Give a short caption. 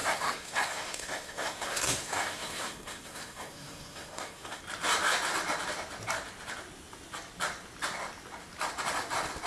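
Golden retriever puppies eating from plastic bowls: faint, irregular wet chewing, smacking and lapping clicks.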